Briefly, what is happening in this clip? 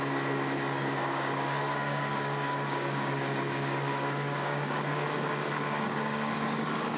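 Watercraft engine running at speed over a steady hiss of water and wind. Its pitch dips and rises a few times as the throttle changes.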